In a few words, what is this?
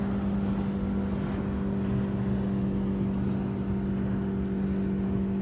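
motor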